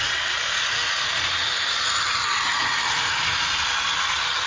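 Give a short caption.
Motorised toy space capsule of a 1970 TOMY Grippidee Gravidee set running along its plastic track: a small motor and gears whirring and clicking against the track's toothed rack.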